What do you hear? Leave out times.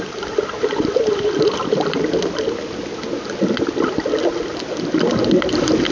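Muffled underwater water noise, a steady sloshing and gurgling, with many short sharp clicks scattered throughout.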